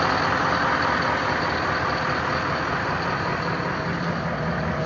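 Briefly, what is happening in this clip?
Scania R500 truck's diesel engine idling steadily.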